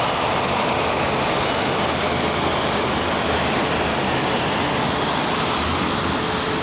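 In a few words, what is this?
jet engine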